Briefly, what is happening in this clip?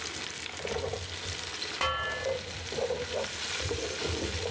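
Chopped onions frying in hot oil in a metal pot, with a steady sizzle.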